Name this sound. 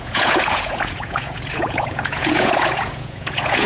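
water splashing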